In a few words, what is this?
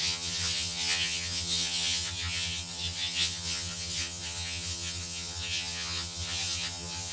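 garden hose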